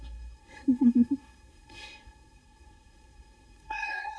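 Black-and-white cat meowing from inside a plastic pet carrier: two drawn-out meows, the first at the start sliding down in pitch, the second about three and a half seconds in held level. Between them comes a short stuttering run of low, loud sounds.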